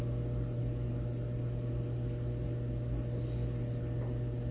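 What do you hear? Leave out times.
Steady low hum with a faint hiss underneath: room tone, with no other sound.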